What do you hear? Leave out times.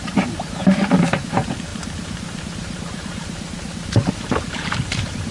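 Hands digging and scooping in waterlogged rice-field mud: wet squelches and small splashes in irregular clusters, over a steady low background rumble.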